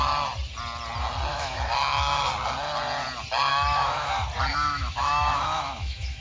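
A flock of domestic geese honking, about eight short nasal calls in quick succession, some overlapping.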